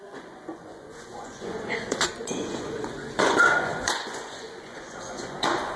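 Baseball bat hitting balls during batting practice: several sharp cracks of contact, the loudest about halfway through with a brief ringing ping after it.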